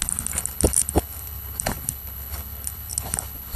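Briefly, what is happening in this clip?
Irregular sharp clicks and small crackles close to the microphone.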